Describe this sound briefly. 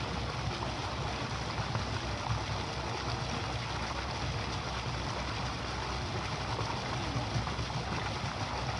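Several arcing water jets from spouts in a pool wall pouring into the swimming pool, a steady splashing rush of water.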